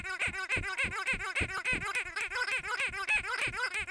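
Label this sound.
squeaky toy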